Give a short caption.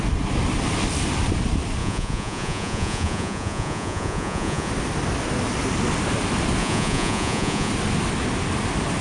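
Rough sea surf breaking and washing over a rocky shore, a continuous heavy rush, with wind buffeting the microphone.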